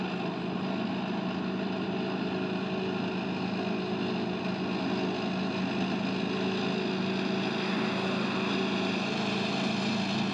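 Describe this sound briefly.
Armoured convoy of Puma infantry fighting vehicles approaching along a road: a steady engine drone that grows gradually louder.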